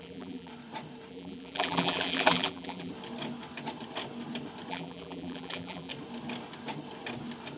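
Canon G3411 and Epson L132 inkjet printers printing in fast mode: the mechanism runs steadily with rapid small ticks, with a louder rushing whirr lasting about a second, about two seconds in.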